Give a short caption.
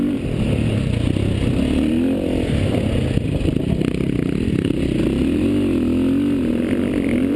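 Dirt bike engine running hard under the rider, revving up and down, its pitch climbing in sweeps several times as it accelerates.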